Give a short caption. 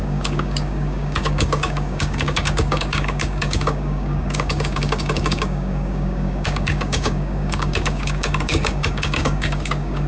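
Typing on a white retro-style keyboard with round keycaps.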